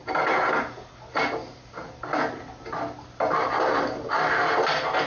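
A 315-watt ceramic metal halide lamp, held in a cloth, being pushed and worked into its socket in an aluminium reflector fixture: scraping, rubbing and rattling in five or so short bursts, as the lamp has not yet seated.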